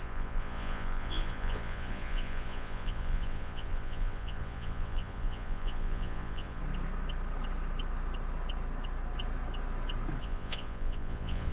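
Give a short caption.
Inside a moving car: steady engine and road rumble.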